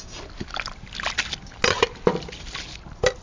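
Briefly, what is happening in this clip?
Rice being poured into a large pot of boiling water, with splashing and sloshing in several bursts and a few sharp clinks.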